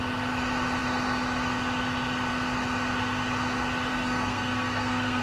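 Handheld electric heat gun running steadily, its fan blowing hot air in an even rush with a constant hum and a fainter high whine, as it heats a solder-seal heat-shrink butt connector on a wire.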